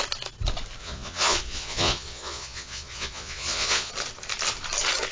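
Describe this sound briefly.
A Bowman Draft jumbo pack's wrapper crinkling and tearing as it is ripped open by gloved hands.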